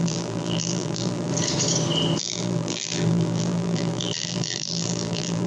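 Scissors cutting through a sheet of aluminium foil: a series of short snips and foil crackles at an uneven pace, the strongest a little under two and a half seconds in and again around four and a half seconds in.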